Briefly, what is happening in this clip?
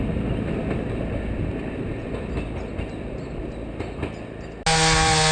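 A diesel railcar's engine hum fades as it draws away.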